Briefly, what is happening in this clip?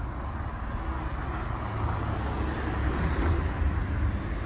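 Street traffic: a car passes close by.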